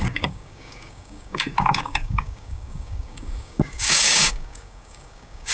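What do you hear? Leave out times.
Small metal clicks, clinks and knocks of hand tools and the chainsaw's side cover and bar nuts being worked.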